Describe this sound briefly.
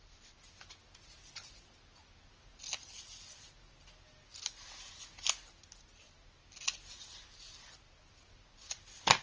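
Hand scissors snipping paper.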